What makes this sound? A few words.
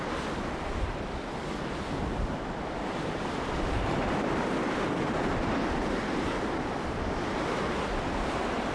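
ocean waves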